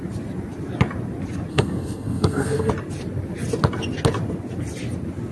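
A basketball bouncing on a concrete court, about five sharp thuds at uneven intervals, the loudest about four seconds in.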